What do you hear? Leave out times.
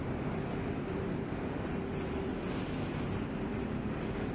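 Steady running noise of a rapidKL light-rail train moving through an elevated station, with no sudden events.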